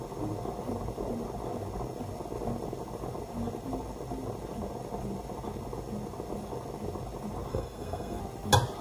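Water boiling in a pot on the stove, a steady bubbling hiss. A single sharp knock comes near the end.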